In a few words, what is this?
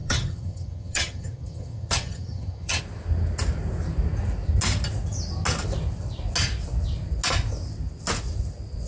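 clicking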